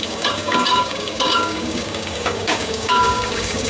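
Raw potato chunks dropping into hot oil in a metal pot and being stirred in with a wooden spoon: the oil sizzles steadily, and about half a dozen knocks make the pot ring briefly.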